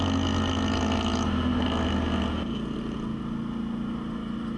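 Polaris Sportsman XP 1000 ATV's twin-cylinder engine running under way. It eases off about a second in, then drops to a lower, steady running sound from about two and a half seconds in.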